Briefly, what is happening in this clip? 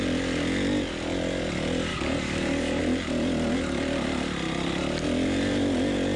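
Dirt bike engine running continuously while being ridden, its pitch rising and falling with the throttle.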